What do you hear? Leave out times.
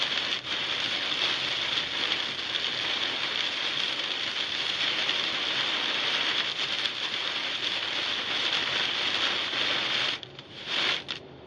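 Heavy rain beating on a car's windshield and roof, heard from inside the car as a dense, steady hiss.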